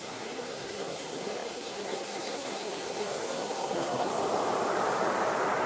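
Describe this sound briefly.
Ocean surf: waves breaking and washing up the shore.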